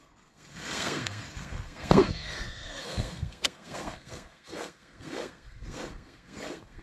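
Okuma Citrix baitcasting reel winding in line, a whirring that comes in even pulses about twice a second. Before it come a swishing rush and one sharp knock, the loudest sound, about one and a half seconds in, followed by a brief whine.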